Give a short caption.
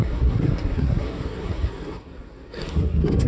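Honey bees buzzing as they fly around an open hive.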